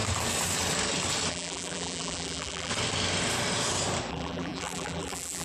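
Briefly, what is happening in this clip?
Silicone spatula pressing and scraping a crumbly kalakand mixture of paneer and milk solids across a steel plate to spread it flat, with a few light clicks of the spatula against the plate.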